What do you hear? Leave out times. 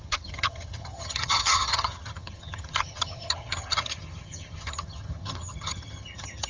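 Plastic parts of a toy auto-rickshaw clicking and rattling as they are handled and snapped together: many sharp, irregular clicks.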